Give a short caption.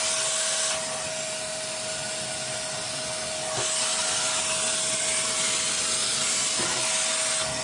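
Ferrex F-WDV30P 1200 W wet-and-dry vacuum cleaner running, its hose nozzle sucking up water from a stainless steel sink, with a steady motor whine over a rushing noise.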